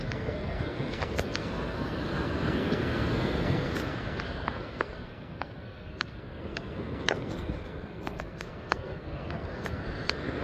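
Ocean surf breaking and washing up a sandy beach, a steady rush that swells about three seconds in and eases off again. Scattered sharp clicks sound over it.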